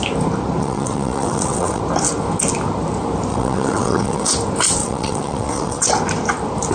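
A person biting and sucking on a fresh lemon wedge: faint wet mouth sounds, broken by a few short smacks, the two loudest about halfway through.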